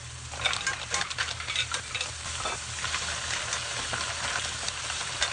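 Mussels in their shells tipped from a glass bowl into a hot pan of tomatoes and garlic frying in olive oil: a steady sizzle, then from about half a second in many clicks and clatters of shells over a louder sizzle. A wooden spoon then stirs the shells around the pan.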